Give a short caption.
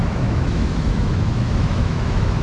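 Steady rushing of a large mountain waterfall, a dense even wash of falling water.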